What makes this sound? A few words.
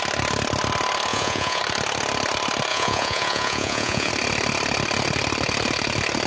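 impact wrench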